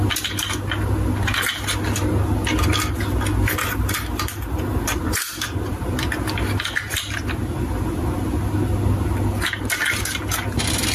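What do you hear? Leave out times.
Scattered clicks and knocks as a plastic toy truck and glass marbles are handled.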